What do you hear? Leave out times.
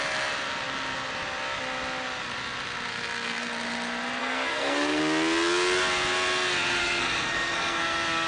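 Motorcycle engine at speed, with wind rushing past. It revs up in pitch under acceleration.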